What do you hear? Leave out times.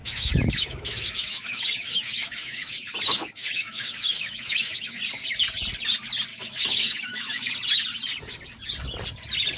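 Budgerigars chattering and chirping continuously, a dense warbling flock chatter with no pauses, with a few brief low thumps.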